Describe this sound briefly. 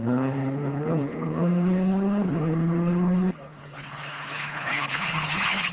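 Škoda Fabia Rally2 rally car's turbocharged four-cylinder engine revving hard at full throttle, its pitch climbing and dropping again and again through quick gear changes.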